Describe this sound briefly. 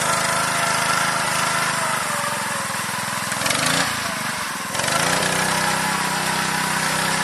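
Small engine of a walk-behind rice reaper running steadily under load as it cuts standing rice.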